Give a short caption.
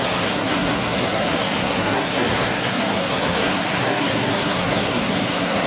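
Waterfall plunging into a rock pool, with the stream rushing over boulders below: a steady, even roar of falling and running water.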